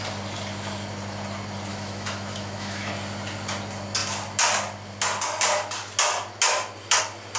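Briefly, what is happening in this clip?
Steady low electrical hum with faint splashes as a hand works sheep's-milk curd in whey in a steel cauldron.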